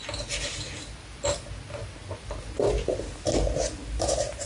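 A few light, scattered clicks and ticks of glass beads knocking together as a strung bead necklace is handled on its hook.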